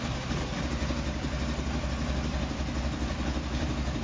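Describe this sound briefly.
Small-block Chevy 350 V8 in a VW Beetle idling steadily.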